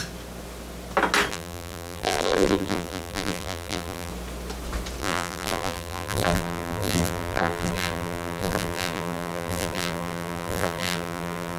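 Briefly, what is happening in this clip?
Kitchen prep sounds over a steady low hum: scattered clinks and knocks of a metal tray, a plastic food container and a fork being handled.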